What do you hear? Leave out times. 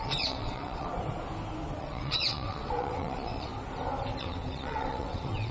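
Outdoor birdsong.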